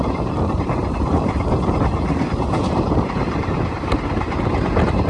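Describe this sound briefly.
Moving train: a steady low rumble of wheels on track and rushing air, loud and unbroken throughout.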